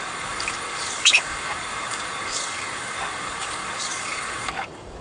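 Water running steadily, with a few light metal clicks. The running cuts off suddenly about four seconds in.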